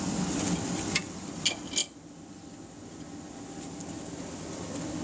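Blower-fed waste-oil burner firing into a brick furnace, a steady low rush of forced air and flame. It drops back about two seconds in, then slowly builds again as the burner is ramped up. A few sharp clinks come around one and a half seconds in.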